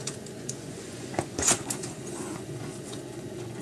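Bagged comic books being handled and laid down side by side: a few short rustles and taps, the strongest about one and a half seconds in, over a low steady hum.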